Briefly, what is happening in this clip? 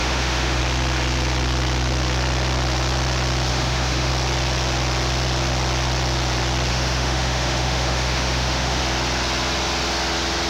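Verner JCV-360 paramotor engine, a fuel-injected single-cylinder four-stroke, running at a steady speed with its propeller spinning, very loud.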